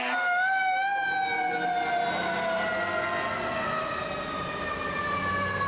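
Fire engine's Federal Q mechanical siren coasting down in one long, slowly falling wail, with the truck's engine running underneath. In the first half second a steady horn-like tone breaks off.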